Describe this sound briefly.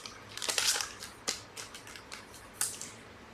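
Trading cards being handled: scattered light clicks and short rustles.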